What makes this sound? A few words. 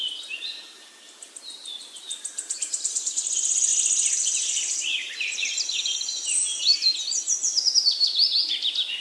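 bird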